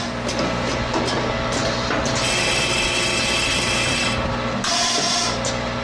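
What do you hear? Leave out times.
Automatic rubber-seal deflashing machine running.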